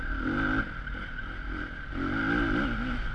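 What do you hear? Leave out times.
Motocross dirt bike engine heard from the rider, revving up and down as it is ridden over a rutted dirt track, with rattles and knocks from the bumps.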